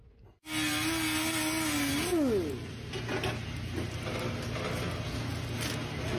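An engine or motor running steadily, starting abruptly well under a second in, its pitch swooping briefly about two seconds in, while a plastic package is torn open and crinkled by hand.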